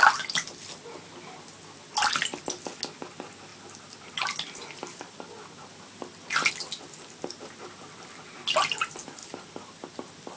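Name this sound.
water drips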